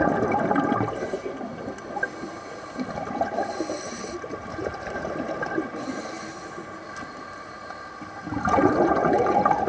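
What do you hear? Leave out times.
Scuba diver's breathing underwater.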